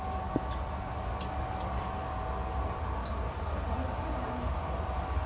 St Petersburg, Russia, Aurora - The Cruiser Aurora Museum
9 August 2011, 13:00